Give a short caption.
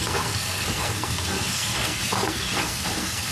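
Crab curry sizzling in a granite-coated wok while a slotted spatula stirs and scrapes through the crab pieces.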